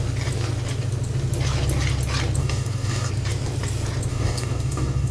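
Tomato masala frying in a kadhai as it is stirred, over a steady low hum, with a couple of sharp knocks of the spatula against the pan near the end.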